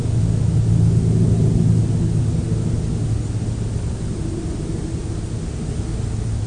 Warren Landing Rd, Garrison, NY, USA - Tree hollow
The drone sound of an airplane captured inside of a tree hollow.